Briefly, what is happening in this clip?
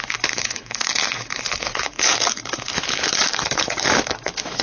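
Trading card pack wrapper crinkling and tearing as a fresh pack is ripped open.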